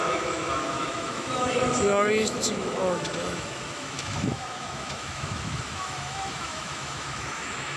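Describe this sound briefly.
Steady hum and low murmur of a crowded church hall.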